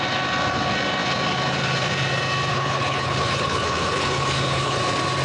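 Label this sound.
freight train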